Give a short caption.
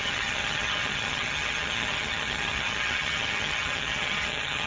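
Weco red Bengal hand flare burning with a steady hiss.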